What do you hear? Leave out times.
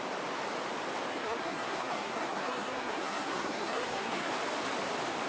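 Rushing river current, a splashy hiss of moving water.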